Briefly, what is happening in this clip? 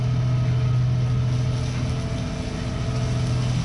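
Diesel engine of a large farm tractor running steadily under load while pulling a disc harrow through a field.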